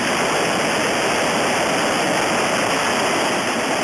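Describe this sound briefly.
Many hand-held fireworks rockets (coets borratxos) hissing together in one dense, continuous rush of sparks.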